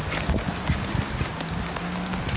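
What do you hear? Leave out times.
Soft, irregular low thumps and rustling from a handheld phone being carried through grass.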